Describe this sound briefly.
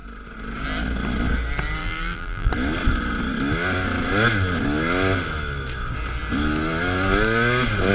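KTM 300 two-stroke dirt bike engine, revving up and down again and again as the throttle is worked over rough ground.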